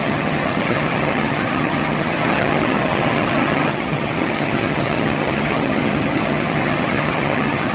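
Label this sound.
ocean waves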